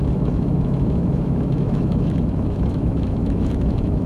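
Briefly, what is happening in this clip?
Car engine and road noise from inside a moving car.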